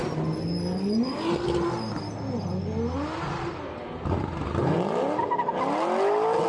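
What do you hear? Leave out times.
A drift car's engine revving hard, its pitch wavering up and down with the throttle, over the squeal of sliding tyres.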